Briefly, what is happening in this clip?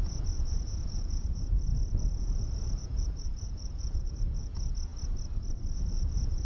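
A continuous, rapidly pulsing high-pitched trill like a chorus of crickets, over a steady low rumble. It starts and stops abruptly.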